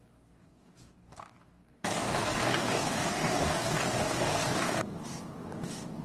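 Starch-coated potato slices sizzling and crackling in shallow hot oil in a frying pan, loud and dense, cutting off suddenly about three seconds after it starts.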